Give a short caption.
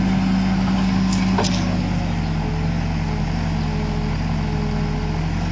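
Diesel engines of an Escorts Digmax backhoe loader and a Swaraj tractor running steadily while the backhoe works.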